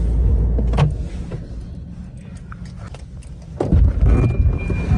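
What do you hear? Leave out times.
Tata Harrier's diesel running in the cabin as a steady low rumble.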